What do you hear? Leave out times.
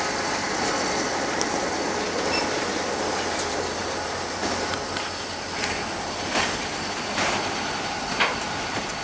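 GT22 diesel-electric locomotive pulling a train past at close range.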